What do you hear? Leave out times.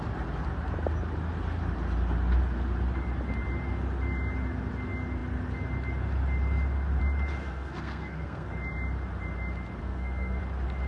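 Toyota Coaster minibus engines running in the street as a bus manoeuvres, a low steady rumble.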